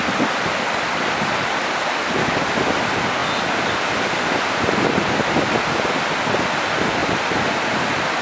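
Whitewater rapids rushing, a steady even noise of churning water.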